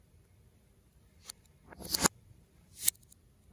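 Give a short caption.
LEGO plastic bricks and plates clicking and rattling as they are picked through and pressed together by hand: about a dozen short scratchy rustles, most ending in a sharp click, at uneven intervals.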